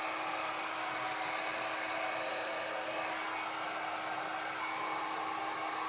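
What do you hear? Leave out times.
Small handheld hair dryer running steadily on, with a constant hum under the rush of air, being used to blow-dry washed stainless steel tumblers.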